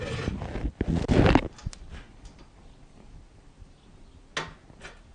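Steel swing-arm pivot bolt sliding and scraping out through the motorcycle frame's pivot for about two seconds, followed by quieter handling with a couple of light metal clicks near the end.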